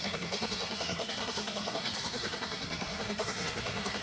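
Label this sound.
steam train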